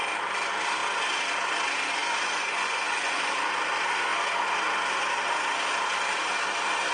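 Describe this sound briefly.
A wood lathe spins a pen blank on a mandrel while a hand-held turning tool cuts into it. The result is a steady rasping scrape over the hum of the lathe.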